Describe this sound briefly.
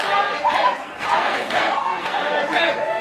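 Audience cheering and yelling, with long whoops and shouts from many voices.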